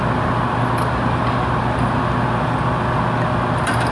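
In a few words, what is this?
room tone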